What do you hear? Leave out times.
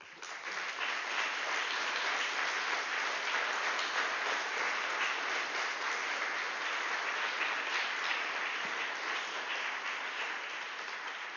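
Audience applauding.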